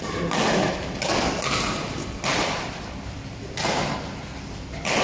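Badminton rally: rackets striking a shuttlecock, about six sharp hits roughly a second apart, each ringing on in a large echoing hall.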